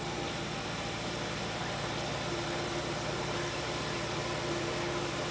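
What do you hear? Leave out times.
Small farm tractors' engines running steadily as they till a flooded rice paddy.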